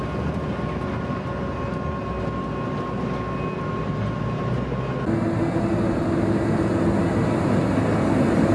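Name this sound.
road works truck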